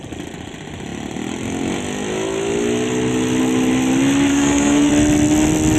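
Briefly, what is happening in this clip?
Black Horse Percival Provost radio-controlled model aircraft taking off.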